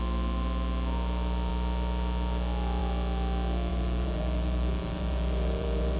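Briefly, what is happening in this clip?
Steady electrical mains hum.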